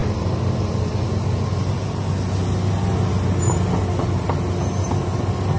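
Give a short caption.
Hitachi hydraulic excavator's diesel engine running steadily while the machine swings and works its boom, with a couple of brief knocks.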